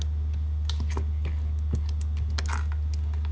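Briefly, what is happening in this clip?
Silicone spatula stirring thick pumpkin purée in a stainless steel saucepan: faint scraping with irregular light clicks and taps against the pan, over a steady low hum.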